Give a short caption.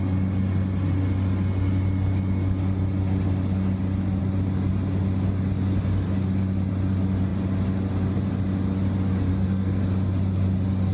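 Steady, unchanging drone of a propeller airliner's wing-mounted engine heard inside the cabin: a loud low hum with even overtones over rushing air noise.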